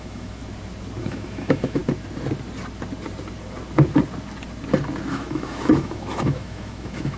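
Cardboard shipping box being opened by hand: scattered light scrapes, taps and rustles of cardboard, with one sharper knock about five and a half seconds in.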